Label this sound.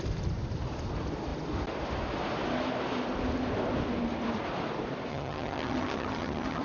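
jet aircraft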